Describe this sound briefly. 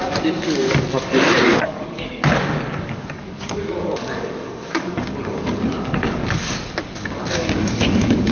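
A voice making sounds with no clear words, over handling noises and soft thuds.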